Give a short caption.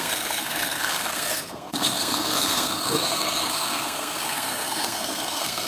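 Benchtop bandsaw cutting a circle out of a pine board.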